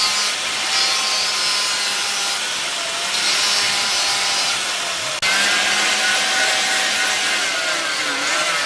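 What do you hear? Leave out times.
Quick scraping hand strokes on a wooden knife handle.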